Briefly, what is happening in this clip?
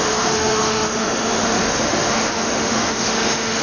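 Steady, loud industrial noise of an aluminium wheel forging hydraulic press line: a dense hiss with a low hum that comes and goes several times.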